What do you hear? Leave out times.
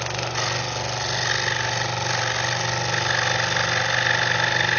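Scroll saw running steadily, its blade cutting through a double-stacked wooden blank along a pattern line.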